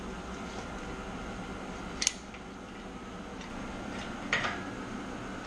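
Handling clatter as a lifting strap is hooked onto an engine hoist: a sharp metallic click about two seconds in and a short scrape a couple of seconds later, over a steady mechanical hum.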